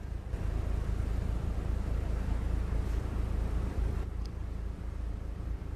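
Heavy diesel engine idling steadily, a low even hum.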